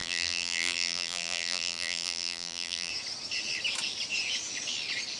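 Steady, high-pitched chorus of insects with many short bird-like chirps scattered through it, and one sharp click shortly after the start.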